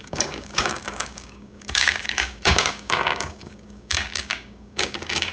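Small pebbles and wooden toy train cars clattering and clicking as they are handled by hand, in an irregular run of sharp clicks and short rattles, the loudest about two and three seconds in.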